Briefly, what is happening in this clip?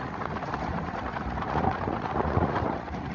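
Car driving along a muddy dirt road, heard from inside the cabin: a steady rumble of engine and tyres with wind noise and scattered faint ticks.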